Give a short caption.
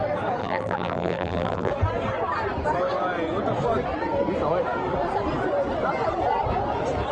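Several teenagers talking over one another close to the microphone, no single voice clear, with the chatter of a school lunchroom behind.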